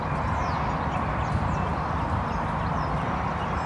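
Hoofbeats of a horse walking on soft paddock earth, over a steady background hiss with birds chirping high and thin.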